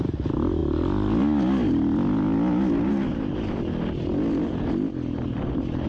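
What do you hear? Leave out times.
GasGas EC350F single-cylinder four-stroke enduro engine under way, its revs rising and falling again and again with the throttle through turns and short straights.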